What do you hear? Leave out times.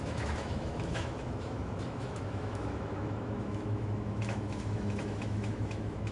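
Mercedes-Benz Citaro G articulated bus driving, heard from inside at the front: steady engine and road noise.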